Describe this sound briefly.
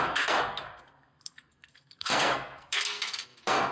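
Thompson submachine gun in .45 ACP firing on full auto in a long run of short bursts, a few shots each, one burst after another. The shots ring and echo off the hard walls of the indoor range.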